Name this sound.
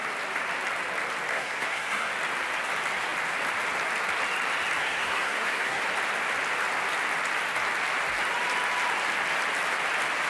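audience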